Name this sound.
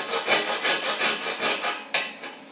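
file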